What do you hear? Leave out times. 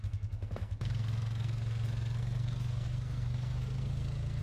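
ATV engine running while driving over snow.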